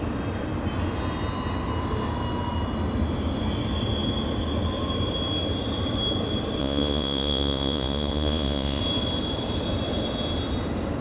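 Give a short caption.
CN double-stack container train rolling past.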